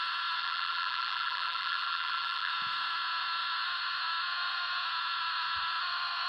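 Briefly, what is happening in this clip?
Portable radio's speaker hissing with steady static and faint whining tones.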